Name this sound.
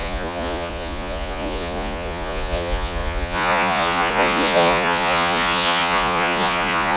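flowing water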